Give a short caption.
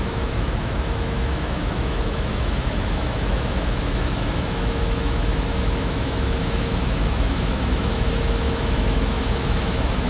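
Johnston VT652 road sweeper working: a steady rushing noise of its engine and suction over a low rumble, with a hum that wavers in and out, growing gradually louder.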